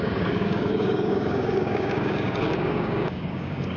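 A motor vehicle engine running close by, a steady pulsing drone that drops away a little over three seconds in.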